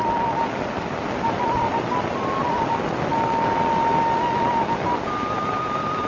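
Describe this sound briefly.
Heavy tropical rain pouring steadily onto leaves and a paved lane, a dense even hiss of rain.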